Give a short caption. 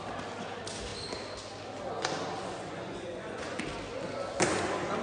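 Indistinct chatter of players and onlookers in a large gym hall, broken by a few sharp thuds.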